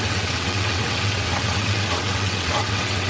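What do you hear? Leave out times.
Sausages frying in a pan, a steady sizzle over a low steady hum.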